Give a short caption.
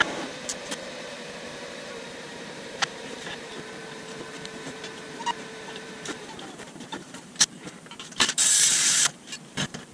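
Electric welding arc buzzing steadily in three stretches as the steel hose-reel hub is welded.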